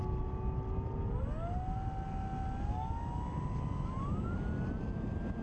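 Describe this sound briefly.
E-flite Apprentice S 15e RC trainer plane's brushless electric motor and propeller whining in flight, the pitch rising and falling with the throttle.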